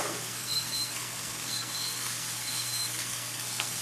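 Chicken pieces sizzling on a hot gas grill, an even hiss over a steady low hum, with a couple of light clicks of metal tongs on the grate.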